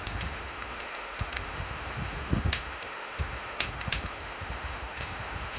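Fidget cube being clicked: irregular sharp plastic clicks from its buttons, a few louder ones in the middle, over the low rub of fingers handling it.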